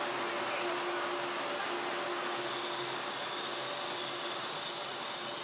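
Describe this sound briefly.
Frecciarossa high-speed electric train moving slowly along a station platform: a loud, steady rumble and hiss with a steady hum and several high-pitched whines.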